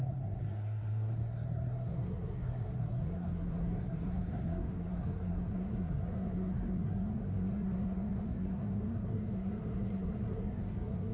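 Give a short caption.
Yamaha N-Max 125 scooter's single-cylinder engine pulling away and cruising.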